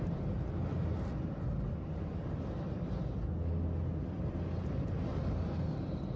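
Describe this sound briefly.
Steady low drone of a car driving at highway speed, engine and road noise heard from inside the cabin.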